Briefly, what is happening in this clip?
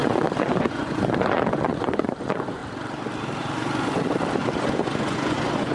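Busy motorbike and car traffic heard from moving in the flow: a steady mix of small engines and road noise that swells as vehicles pass.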